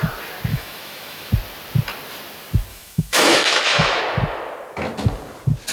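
A single rifle shot about three seconds in, the loudest thing here, its report echoing away over about a second and a half. Around it, a soft low thumping at about two beats a second, like a heartbeat.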